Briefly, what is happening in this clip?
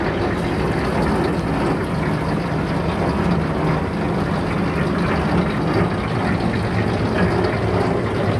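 Tractor engine idling steadily with a Farm King 1080 snowblower hitched on.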